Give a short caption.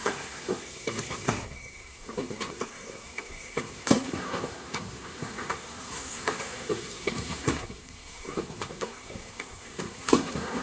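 Automatic N95 cup mask machine running.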